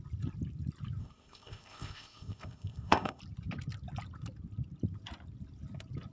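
Choppy lake water lapping and splashing around a small wooden boat and a netted fish cage as fish are lifted from the net by hand, with a low steady rumble and scattered short wet splashes and knocks, the strongest about three seconds in.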